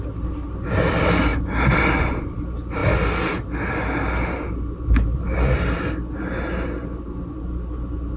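A person breathing faintly in and out, the breaths coming in pairs about every two to three seconds, with a couple of light clicks.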